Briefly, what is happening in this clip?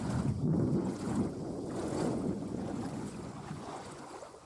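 Wind buffeting the microphone in gusts over small waves lapping a sandy lake shore.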